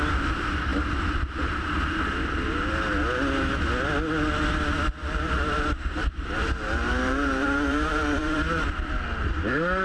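Dirt bike engine revving up and down as the rider accelerates and shifts around a motocross track, with a sharp climb in revs near the end. A constant low rumble of wind hits the helmet-mounted camera's microphone throughout.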